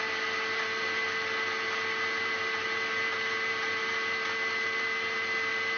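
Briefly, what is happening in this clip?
Moulinex Moulinette blender motor blending watermelon chunks with ice into juice, with a steady whine.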